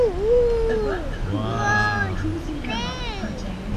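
A high-pitched wordless voice making several short whining calls that slide up and down in pitch: one near the start, another around two seconds in, and another around three seconds in.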